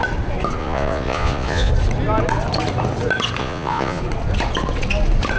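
Pickleball paddles hitting plastic pickleballs: irregular hard pops from play on this and neighbouring courts.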